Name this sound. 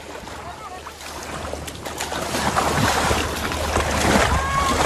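paddle splashing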